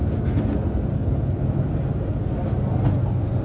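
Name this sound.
frying food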